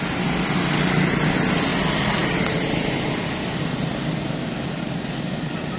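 Motor vehicle running close by with road noise, growing louder about half a second in and then slowly fading.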